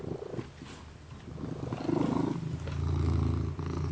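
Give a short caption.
Kitten purring steadily while licking its paw, with short soft licking clicks.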